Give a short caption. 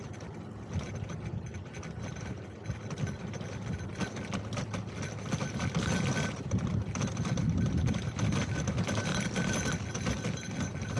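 A bicycle with a sidecar being ridden, with a continuous fast rattling and road noise that rises and falls.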